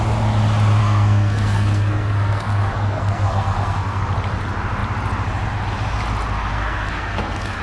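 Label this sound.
engine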